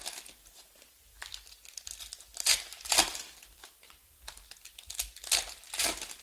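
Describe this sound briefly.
Foil trading-card packs (2020 Panini Prizm Draft Football) being torn open and crinkled by hand, with the cards handled out of them.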